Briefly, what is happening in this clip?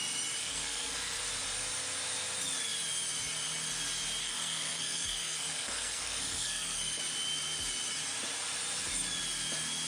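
Table saw cutting plywood: the motor runs steadily and the blade whines, its pitch dipping and recovering several times as the wood is fed.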